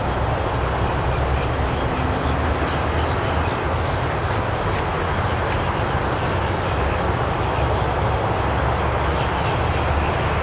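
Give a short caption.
Steady low outdoor background rumble.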